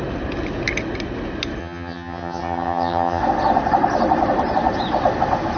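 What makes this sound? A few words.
diesel locomotive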